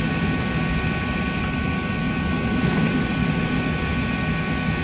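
Steady airliner cabin noise heard through the fuselage: a low rumble of the aircraft's engines and air systems with a few steady high whining tones.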